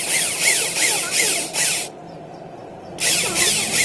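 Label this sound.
power tools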